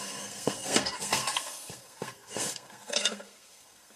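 A metal jar rack loaded with glass jars being lowered into a steel home autoclave, clanking and scraping against the pot: a run of knocks and rubs over the first three seconds or so, then it goes quiet as the rack settles.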